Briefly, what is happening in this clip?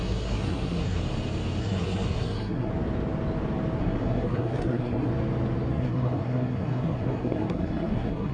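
Volvo B7TL double-decker bus heard from the upper deck, its engine cooling fan making a high-pitched, hoover-like screech over the engine and road noise.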